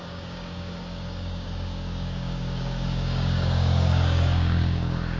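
A motorcycle engine runs at a steady pitch, growing louder over a couple of seconds to a peak about three and a half seconds in, then easing off a little.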